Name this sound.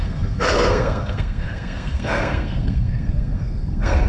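breathing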